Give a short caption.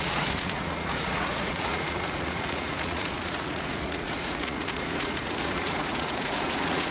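Steady, even rushing hiss with a faint high whine running through it: jet engine noise around a Boeing 747-400 during pushback on a wet apron.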